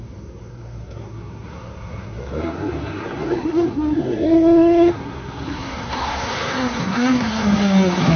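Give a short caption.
Peugeot 306 rally car engine revving hard. Its note falls away as it slows for a corner.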